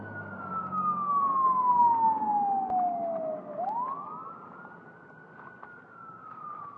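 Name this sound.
siren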